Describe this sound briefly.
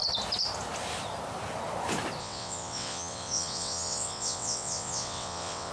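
A small songbird singing in quick, high twittering phrases.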